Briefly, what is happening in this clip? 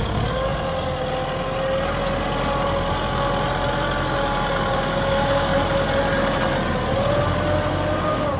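Kubota M6040SU tractor's diesel engine running under load while its front dozer blade pushes soil.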